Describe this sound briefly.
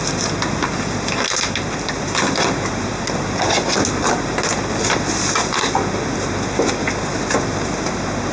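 A ferret rummaging among foil and plastic packaging on an electric stove top makes irregular runs of crinkling and sharp clicks.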